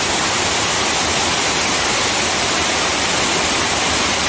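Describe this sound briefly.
Fast-flowing stream rushing over boulders in rapids: a steady, even rush of water.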